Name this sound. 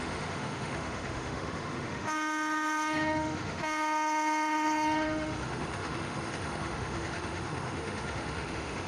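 ship horn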